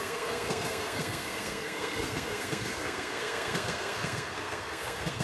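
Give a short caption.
A DF11 diesel locomotive hauling a long passenger train passes close by.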